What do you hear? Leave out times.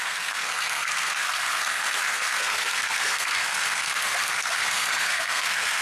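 Steady rush of running stream water fading in from silence and growing louder throughout.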